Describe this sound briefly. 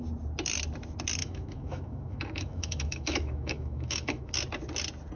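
Metal hand tools clinking and clanking in scattered sharp clicks at irregular intervals, as tools are handled in a tool bag and in the engine bay, over a steady low rumble.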